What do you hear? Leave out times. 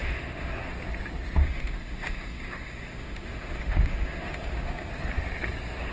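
Mountain bike descending a dirt trail, heard from an onboard camera: wind on the microphone and tyres rumbling over the dirt, with a few sharp knocks and rattles as the bike hits bumps.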